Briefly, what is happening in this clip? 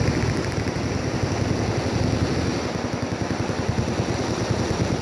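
Many machine guns firing at once in continuous, overlapping fire.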